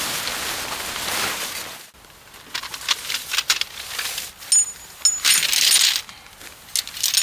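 Tent fabric rustling and swishing as a large car-side tent is shaken out and spread. About two seconds in this stops, and tent pole sections clink and click against each other in quick irregular bursts.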